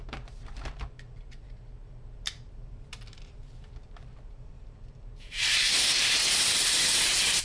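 A can of compressed air (gas duster) sprays one loud, steady hiss lasting about two seconds, starting about five and a half seconds in, blowing dust out of a laptop's cooling vents. Before it come a few light clicks and taps.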